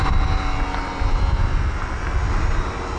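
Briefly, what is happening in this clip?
Brushed electric motor and propeller of a radio-controlled Super Cub LP model plane whining in flight, its pitch slowly rising and falling as it circles.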